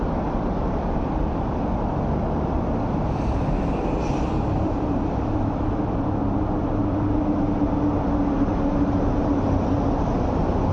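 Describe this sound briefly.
Steady rumbling noise of East Rail Line electric trains running on the line.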